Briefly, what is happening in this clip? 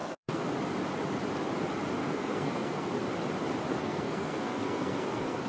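Shallow mountain river rushing steadily over boulders and stones.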